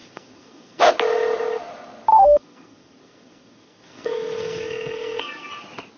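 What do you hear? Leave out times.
Telephone ringback tone heard from a mobile phone as an outgoing call rings.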